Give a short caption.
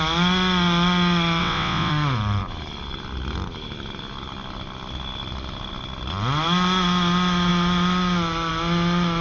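Chainsaw bucking a log at full throttle, its engine note wavering as the chain bogs in the cut.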